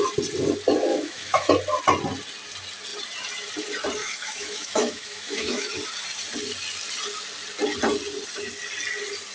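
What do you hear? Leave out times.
A metal spatula stirring and scraping ridge gourd and potato pieces in a blackened karahi, in irregular strokes, over the steady sizzle of the vegetables frying in oil.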